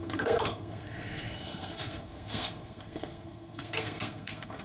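Scattered clicks and knocks of hands handling the compression gauge hose and spark plug leads on an outboard powerhead, the loudest just under half a second in, over a faint steady hum.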